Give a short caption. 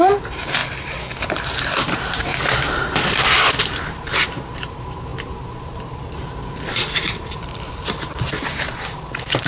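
Sticker sheet handled and stickers peeled and placed with tweezers on a paper planner page: scattered light clicks, rustles and peels.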